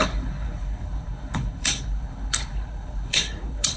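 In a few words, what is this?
glass dish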